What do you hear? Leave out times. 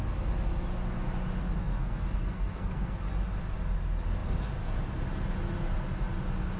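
Steady low drone of a truck's engine and road noise while driving.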